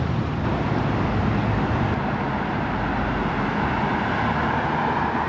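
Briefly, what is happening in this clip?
Road traffic noise in city street ambience: a steady rush of passing cars with no clear tones. Its level and colour change abruptly several times.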